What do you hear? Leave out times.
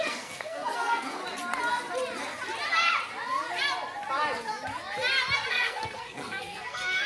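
A crowd of children talking and calling out at once, many high voices overlapping without a break.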